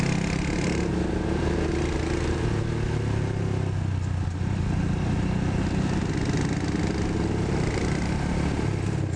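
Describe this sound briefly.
Motorcycle engine running under way, its pitch rising and falling several times as the rider accelerates and eases off, over a steady low rumble.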